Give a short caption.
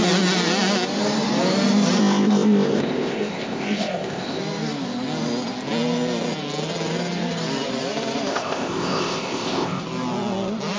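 Several small two-stroke 65cc motocross bikes revving hard and dropping off, their overlapping engine notes rising and falling as they ride past, louder in swells.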